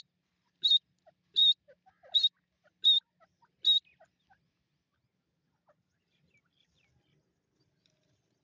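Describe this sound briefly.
Grey francolin hen calling.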